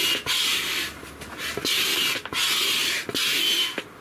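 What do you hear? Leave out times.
Hand air pump inflating an air mattress.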